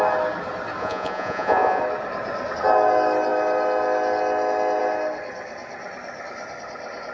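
Horn of a sound-equipped model diesel locomotive: two short blasts, then one long blast of about two and a half seconds, over the steady running noise of the train on the track.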